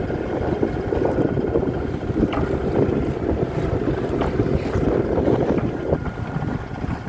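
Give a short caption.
Wind buffeting the microphone on a boat under way, with choppy water slapping and splashing against the hull.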